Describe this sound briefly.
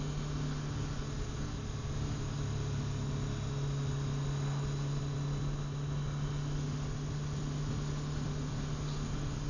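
Kawasaki Concours ZG1000's inline-four engine under way.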